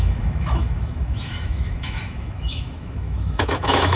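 Birds chirping in short, scattered calls, then near the end a loud clattering rattle of the metal wire trellis pieces being handled and pulled from their cardboard box.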